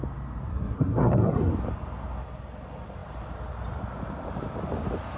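Wind buffeting the microphone, with strong gusts near the start and about a second in, over a steady low rumble from a distant freight train of coal hopper cars and highway traffic.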